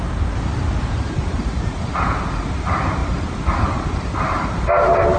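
Steam locomotive exhaust chuffing slowly, four puffs about three-quarters of a second apart, followed near the end by a louder, short sound with a pitched tone.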